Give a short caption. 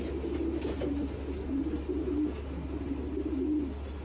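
Many racing pigeons cooing continuously inside a loft, their calls overlapping without pause over a steady low hum. A few brief sharp rustles or knocks stand out.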